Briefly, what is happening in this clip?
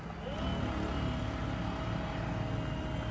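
Excavator running steadily while its hydraulic plate-compactor attachment vibrates down on loose soil, a steady low machine hum with a high whining tone over it.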